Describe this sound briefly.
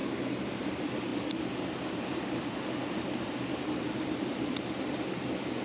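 Mountain stream water rushing steadily over rocks, a constant, unbroken flow sound, with a few faint ticks now and then.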